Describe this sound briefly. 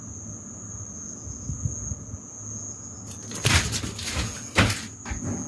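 A steady, high-pitched insect trill runs throughout.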